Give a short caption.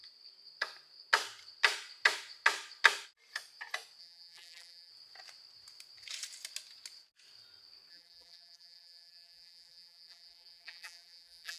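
Steady high-pitched drone of insects, broken by short runs of sharp knocks.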